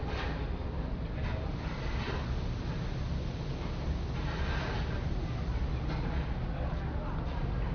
Gongguan - Next to the restaurant
Street corner, In front of the Restaurant
Sony PCM D50 + Soundman OKM II
Daan District, Taipei City, Taiwan, 9 June, ~19:00